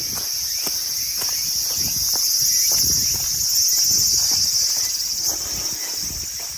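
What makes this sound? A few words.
insects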